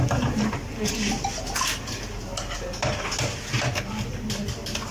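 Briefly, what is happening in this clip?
Irregular clicks, taps and light metallic knocks from hands handling the opened metal chassis and circuit board of an Epson LQ-310 dot-matrix printer, with the board taken out.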